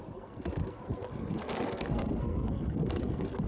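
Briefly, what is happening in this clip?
Riding a bicycle on an asphalt road: wind buffeting the microphone over a steady rumble of tyres on the road.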